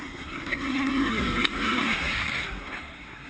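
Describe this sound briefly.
Motocross dirt bike engine heard from the bike's own onboard camera, repeatedly revving up and dropping back as the rider accelerates, shifts and rolls off around the track. Low thuds and wind rumble hit the microphone on and off.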